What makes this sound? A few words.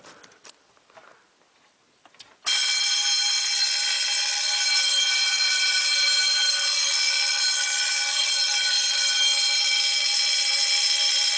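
fire alarm bell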